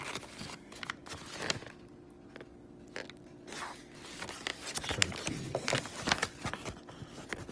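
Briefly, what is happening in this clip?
Paper sandwich bag crinkling and rustling as it is handled, in irregular bursts with several sharp crackles.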